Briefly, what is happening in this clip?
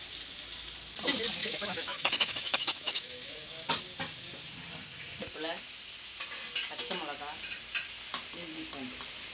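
Chopped onions sizzling in hot oil in a kadai while a spatula stirs them, scraping and knocking against the pan.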